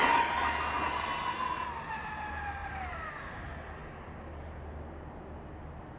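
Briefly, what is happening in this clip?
Traxxas X-Maxx RC monster truck's brushless electric motor and drivetrain whining as it drives past at speed.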